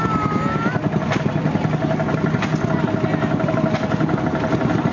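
Vintage engines running with a fast, steady beat. A brief high, slightly wavering tone sounds in the first second.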